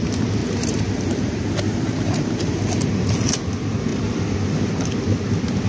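Fresh palm-leaf strips rustling and crackling as they are pulled tight and knotted around a leaf-wrapped parcel, with a quick run of sharper crackles about three seconds in, over steady background noise.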